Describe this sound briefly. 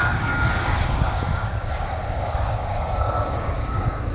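Jet airliner's engines at takeoff power as it climbs away: a steady rumble with a high whine that slowly drops in pitch.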